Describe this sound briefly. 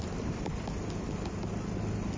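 Motor vehicle running at low speed along a street.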